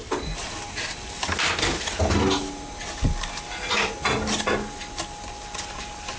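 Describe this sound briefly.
Kittens scrambling and clawing in a cardboard box: irregular scratches, scrapes and light knocks of paws and claws on cardboard.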